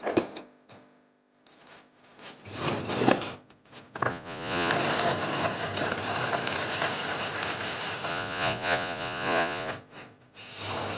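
Plastic lid clicking onto a hand-operated food chopper, then the chopper worked by hand, its blades spinning and rattling as they chop fresh mint leaves, in a long run from about four and a half to nine and a half seconds in and again near the end.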